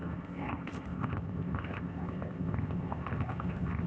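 A steady low drone runs throughout, under scattered small splashes, drips and clicks of seawater and mesh as a wet gill net is hauled up and picked by hand in shallow water.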